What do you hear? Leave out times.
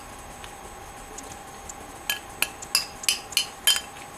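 A spoon clinking against a bowl in scattered clusters of sharp clinks while granola with milk is eaten, over a steady faint hum.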